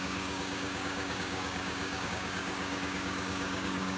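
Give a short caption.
Sachs XTC125's 125 cc single-cylinder motorcycle engine running at a steady idle.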